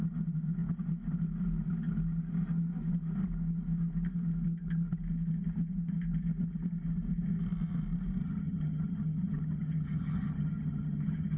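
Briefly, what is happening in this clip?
Super DN iceboat's steel runners rumbling over hard lake ice at speed, a loud, steady low hum carried through the wooden hull to the onboard camera.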